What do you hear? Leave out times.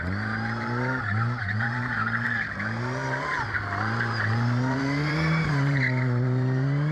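Lada 2107's four-cylinder engine revving up and down again and again as the car slides through turns on concrete, with its tyres squealing.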